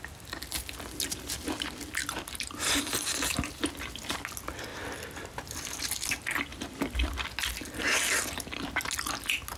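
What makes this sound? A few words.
chewing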